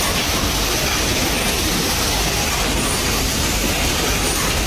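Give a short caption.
Steady, even machinery noise, the running fans and hum of fiber laser marking equipment in a workshop, with no distinct knocks or events.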